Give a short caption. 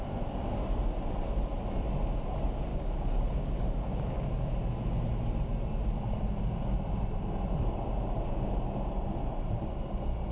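Car engine heard from inside the cabin during a track lap over heavy road and wind noise: it eases off as the car slows for a corner.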